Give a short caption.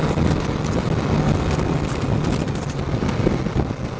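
Honda CBR600F2 inline-four motorcycle riding at highway speed, its engine partly buried under wind buffeting on the bike-mounted camera.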